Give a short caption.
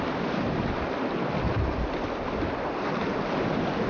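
Rushing river rapids and splashing water around a whitewater kayak, with paddle strokes in the water and wind buffeting the camera microphone.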